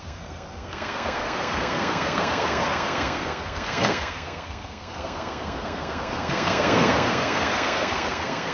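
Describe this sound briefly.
Sea waves breaking and washing up the shore.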